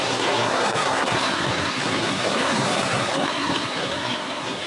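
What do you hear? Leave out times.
Model railway locomotive running along the track, its motor and wheels whirring.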